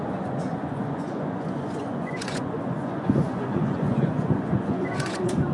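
Several voices chattering in the background, with a sharp click about two seconds in and a quick double click near the end.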